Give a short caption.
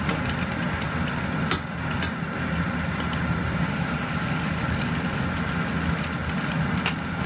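Salami and onion frying in a stainless steel pan on an induction hob: a steady sizzle with small spattering crackles over a low hum.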